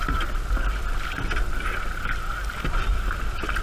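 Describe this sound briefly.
Kayak paddle strokes dipping and splashing in the water, with wind rumbling on the camera microphone and a thin steady hum throughout.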